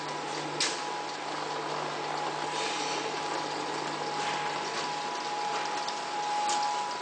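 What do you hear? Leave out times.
Dumpling packing line with a ten-head weigher and vertical packing machine running.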